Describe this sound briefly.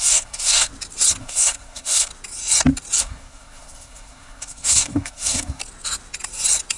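High-carbon steel knife blade stroked back and forth across a very fine, oiled sharpening stone.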